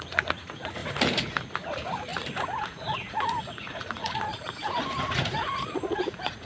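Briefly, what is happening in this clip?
Guinea pigs making many short, wavering squeaks and chuts while feeding close together, with scattered small clicks.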